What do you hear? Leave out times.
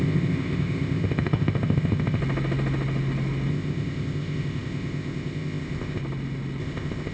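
Light helicopter's engine and rotor running steadily in flight, heard from inside the cabin as a loud, even drone with a strong low hum.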